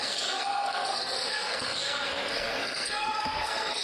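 Gym noise at a high school basketball game: a crowd murmuring in a large echoing hall, with a basketball being dribbled on the hardwood floor and a few short sneaker squeaks.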